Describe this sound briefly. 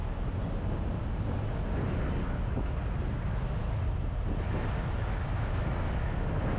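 Steady wind buffeting on the microphone of a camera on a moving Honda PCX 150 scooter, with the scooter's single-cylinder engine and other traffic underneath.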